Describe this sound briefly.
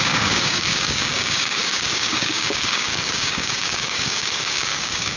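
Beef burger patty sizzling on a hot stone slab over a wood fire, with the fire crackling.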